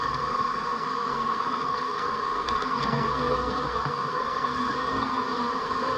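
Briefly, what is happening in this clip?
Steady hum of a honeybee colony buzzing on the comb inside the hive, with a few faint ticks.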